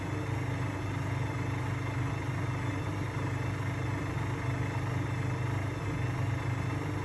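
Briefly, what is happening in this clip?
Indesit slim washing machine in its spin cycle, the drum spinning at a steady high speed: a steady low hum with a higher whine on top, unchanging in pitch.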